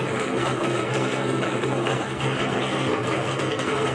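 Electric water pump running with a steady hum and hiss.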